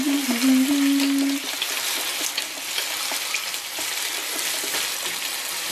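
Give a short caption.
Food frying and sizzling steadily in a pan.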